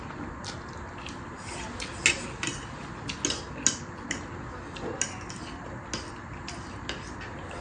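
Scattered light clicks and taps of metal forks against plates as noodles are twirled and lifted, with faint eating sounds.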